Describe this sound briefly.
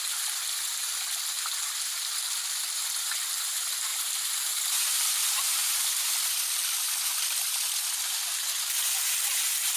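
Steady hiss of splashing, running water that steps up in level a few times.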